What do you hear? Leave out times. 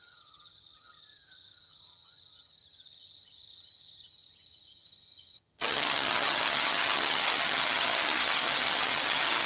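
Birds chirping over an insect's steady high trill in bushland.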